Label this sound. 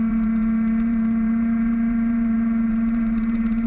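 scooter engine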